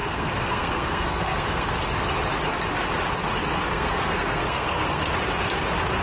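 A Class 35 Hymek diesel-hydraulic locomotive's Maybach MD870 engine running as the locomotive moves away along the track: a steady, low rumble. A few faint high chirps sound above it in the middle.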